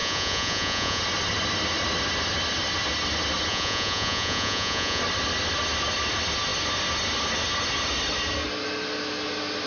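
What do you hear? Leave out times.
RT-160 core drill running steadily, its core bit grinding into Poroton brick, with a dust vacuum running alongside.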